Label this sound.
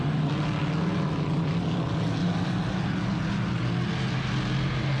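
race car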